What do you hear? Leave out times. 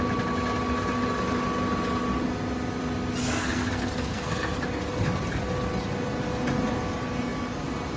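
Horizontal hydraulic baler running: a steady machine hum with constant whining tones.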